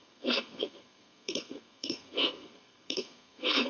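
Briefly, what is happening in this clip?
Computer mouse clicks, scattered and irregular, some single and some in quick pairs.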